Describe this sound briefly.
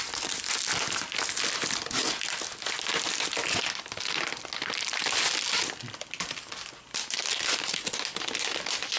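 Metallized anti-static bubble bag crinkling and crackling as it is handled and opened.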